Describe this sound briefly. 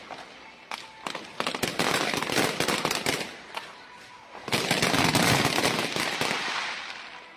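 Fireworks going off in dense volleys, a rapid run of sharp pops and crackles.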